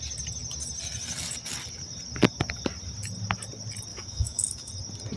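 Steady high-pitched insect chorus, a continuous fast-pulsing trill, with a few faint clicks or taps in the middle.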